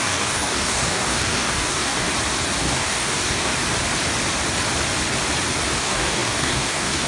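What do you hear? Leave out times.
Small waterfall pouring over a rock face into a shallow pool on a pebble bed, a steady, even rush of falling water.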